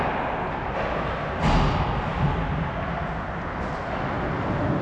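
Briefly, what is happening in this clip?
Ice hockey play: a continuous scraping haze of skates on ice, broken by sharp knocks and thuds of sticks, puck and boards.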